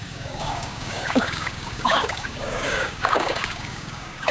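Water splashing and sloshing in a series of irregular splashes.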